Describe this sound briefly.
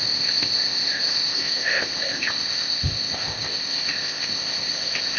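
Crickets chirring steadily at a high pitch.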